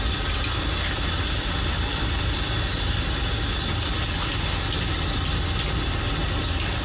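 Handheld shower sprayer running steadily, its water spray hissing onto a lathered small dog and splashing in a plastic grooming tub as the shampoo is rinsed off.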